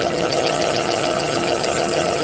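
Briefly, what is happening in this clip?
A DIY CNC lathe runs steadily with a motor whine at several pitches while its tool cuts a 3D-printed ABS part.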